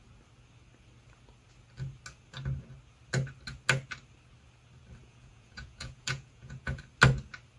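Small plastic jumper shunts being pushed onto header pins on a circuit board: a string of faint, irregular sharp clicks and taps, starting about one and a half seconds in, the loudest about three and a half and seven seconds in.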